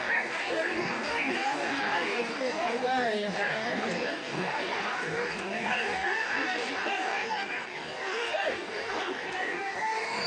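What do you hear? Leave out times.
Several people talking over one another: continuous overlapping chatter.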